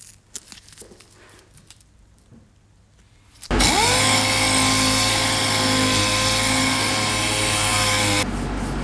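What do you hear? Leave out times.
Power sander sanding cured metal body filler on a motorcycle fuel tank.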